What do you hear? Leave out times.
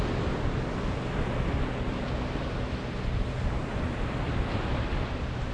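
Ocean surf breaking and washing up a sandy beach, with wind buffeting the microphone.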